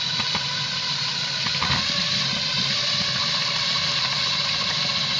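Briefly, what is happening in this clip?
DeWalt 20V cordless drill running steadily, spinning a mixing paddle through a kettle of hot scrapple mush.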